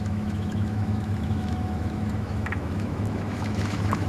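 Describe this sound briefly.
A motor running steadily, heard as a low even hum.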